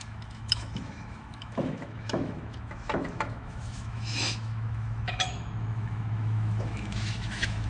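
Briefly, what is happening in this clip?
Scattered metal clinks and knocks of a wrench on the carburetor's fittings.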